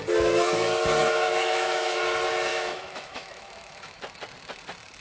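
A steam train whistle sounds several tones at once, held for about two and a half seconds, then cuts off sharply. Fainter scattered clicks follow.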